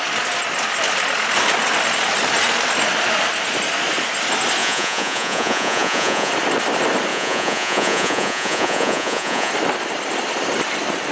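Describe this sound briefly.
Motor vehicle driving along a rough unpaved road, heard from inside: a steady rush of engine, tyre and wind noise with small knocks and rattles.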